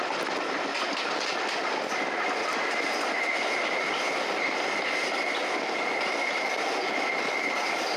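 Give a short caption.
Railway coach running on the track, heard from an open window: steady wheel clatter and rushing air.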